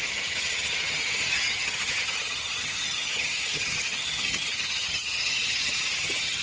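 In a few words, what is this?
cicada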